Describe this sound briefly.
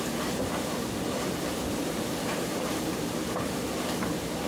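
Butter-and-flour roux with diced jalapeños cooking in a pot: a steady sizzling hiss, with a few light clicks of a utensil against the pot as it is stirred.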